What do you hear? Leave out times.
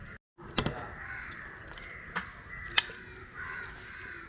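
Crows cawing repeatedly.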